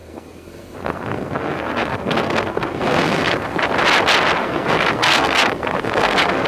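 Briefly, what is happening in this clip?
Wind buffeting the microphone of a camera on a moving vehicle.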